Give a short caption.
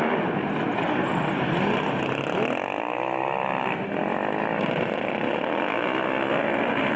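Engines of several racing ride-on lawnmowers revving up and down as they pass, with pitch rising and falling.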